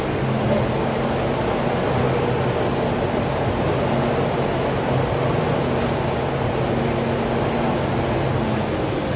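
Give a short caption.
A steady low hum under even background noise.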